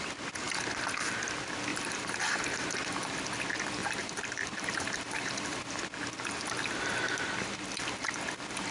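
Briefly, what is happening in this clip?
Mother dog licking her newborn puppy: faint wet licking and smacking clicks, with a few short, soft squeaks.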